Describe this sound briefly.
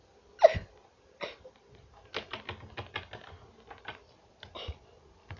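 Small plastic toy figures being handled on a wooden tabletop.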